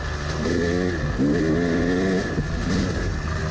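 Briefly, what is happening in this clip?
Yamaha YZ250X two-stroke dirt bike engine under hard riding.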